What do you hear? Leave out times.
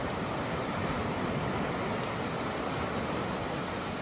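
Ocean surf breaking and washing up the sand.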